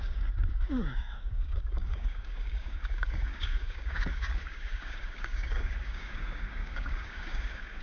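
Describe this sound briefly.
Kayak paddling out through the shore break onto open water: paddle blades splashing and water washing around the hull, with a steady wind rumble on the microphone. There are sharp splashes here and there.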